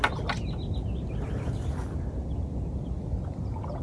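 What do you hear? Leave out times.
Outdoor ambience.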